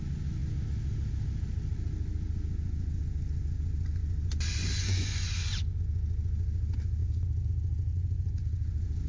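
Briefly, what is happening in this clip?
Mazda MX-5's four-cylinder engine running steadily, brought back to life after a year left sitting.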